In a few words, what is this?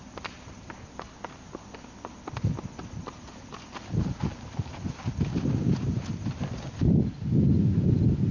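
horse hooves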